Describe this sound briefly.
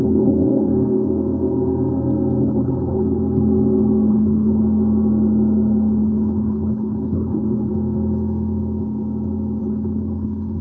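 A gong ringing in a sustained wash of many overlapping low tones, slowly swelling and ebbing without distinct strikes.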